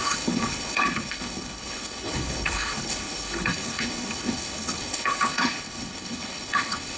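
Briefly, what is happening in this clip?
Hex screwdriver tightening the screws that hold a gantry plate to HGH15 linear guide blocks: a scatter of short, sharp metallic clicks and ticks at irregular intervals as the bit seats and turns the screws.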